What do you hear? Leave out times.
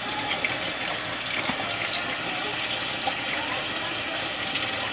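Kitchen tap running steadily into a stainless steel sink.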